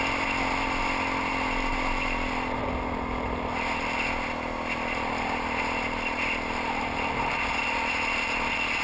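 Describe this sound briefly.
Suzuki DR-Z400's single-cylinder four-stroke engine running as the bike rides along a gravel road.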